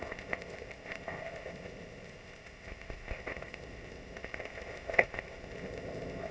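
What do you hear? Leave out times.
Muffled underwater noise picked up by a submerged camera: water sloshing and gurgling around the housing, with irregular clicks and knocks, a few of them sharp and loud.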